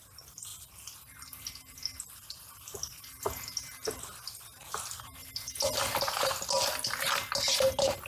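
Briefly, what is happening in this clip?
Wet squelching and slapping of a hand mixing small shing (stinging catfish) in a yellow spice paste in a stainless steel bowl.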